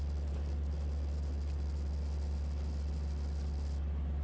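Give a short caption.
Steady low drone of a vehicle's engine and road noise heard from inside the cab while driving.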